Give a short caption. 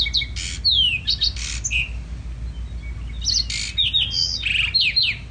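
Springtime songbirds singing.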